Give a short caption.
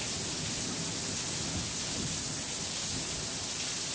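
Heavy rain pouring steadily in a thunderstorm, a loud even hiss.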